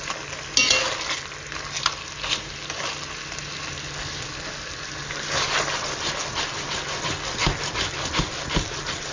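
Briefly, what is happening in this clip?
Chicken breast sizzling steadily in a frying pan with the pasta water it was deglazed with.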